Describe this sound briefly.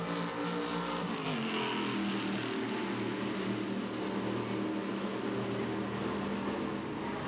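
6200cc stock race car's V8 exhaust at racing speed.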